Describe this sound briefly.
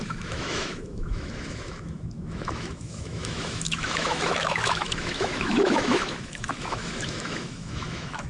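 Kayak paddle strokes swishing and splashing in calm water.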